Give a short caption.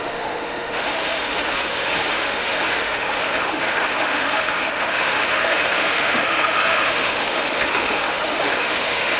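Pork and vegetables sizzling in a frying pan while a wooden spoon stirs them, with a few knocks of the spoon against the pan.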